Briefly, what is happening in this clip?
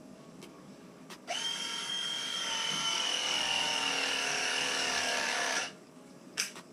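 Cordless power tubing cutter spinning around a copper pipe to cut it.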